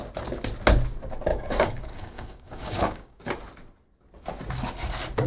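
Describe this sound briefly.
Cardboard trading-card box being handled and its flap opened: a busy run of taps, clicks and crinkling rustles.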